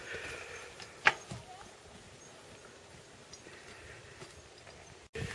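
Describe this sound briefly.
Mountain bike rolling over a stony trail.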